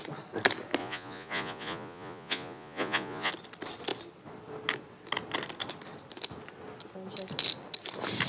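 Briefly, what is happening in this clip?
Poker chips clicking as players handle their stacks at the table: a scatter of quick, light clicks at an uneven pace.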